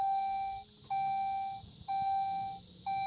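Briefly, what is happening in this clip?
Saab 9-5 dashboard warning chime.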